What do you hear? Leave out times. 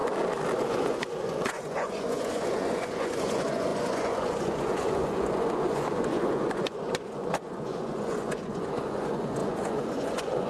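Skateboard wheels rolling over rough asphalt with a steady grinding rumble, broken several times by sharp clacks of the board hitting the ground.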